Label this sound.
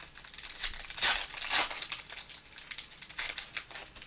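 foil wrapper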